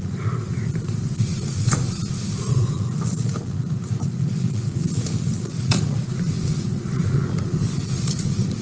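Soft rustling of hands handling thread and feathers on a tabletop, with a couple of light clicks, the sharpest about five and a half seconds in, over a steady low hum.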